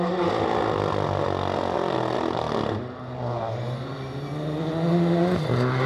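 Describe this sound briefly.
Renault Clio Rally3 Evo rally car's turbocharged four-cylinder engine at high revs on a gravel stage, accelerating hard with its note rising and falling through gear changes.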